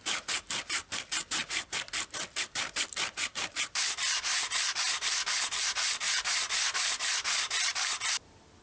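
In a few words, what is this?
sandpaper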